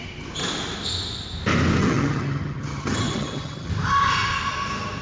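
A squash rally: a racket strikes the ball and it smacks off the court walls three times, the second hit the loudest. Sneakers squeak on the hardwood court floor near the end.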